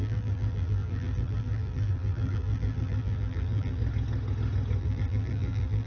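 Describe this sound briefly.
Chevy Beretta Z26 idling steadily through a custom 2.5-inch exhaust, a low, even exhaust note.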